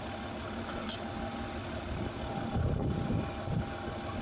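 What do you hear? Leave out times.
GE UM12C diesel-electric locomotive engine idling steadily with a held hum.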